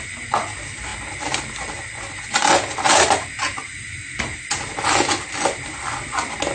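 Sugar cubes clicking and rattling as a hand picks them out of a metal tin, in a series of separate clicks with a few short rattling bursts.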